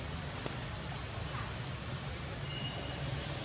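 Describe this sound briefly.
Outdoor forest ambience: a steady high-pitched insect drone over an even low rumble, with a few faint clicks.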